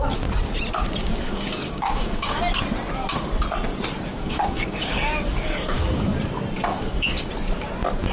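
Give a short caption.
Pickleball rally: paddles striking a hard plastic pickleball in an irregular run of sharp, hollow pops, with a low rumble of wind underneath.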